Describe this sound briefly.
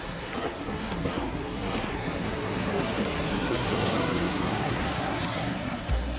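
Surf breaking and washing up a sandy beach, with wind rumbling on the microphone.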